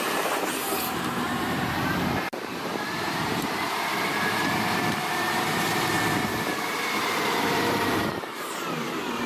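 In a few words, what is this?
wheel loader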